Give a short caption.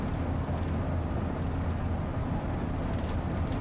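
Bus engine running with a steady low drone and a constant hum, heard from inside the passenger cabin.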